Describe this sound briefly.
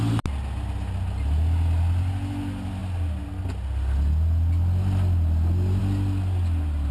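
1985 Toyota pickup's engine revving up and down under load as the truck crawls over rock ledges, its pitch rising and falling again and again.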